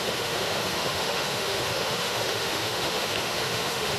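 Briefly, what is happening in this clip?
A small, partly ice-covered brook splashing and burbling steadily over rocks.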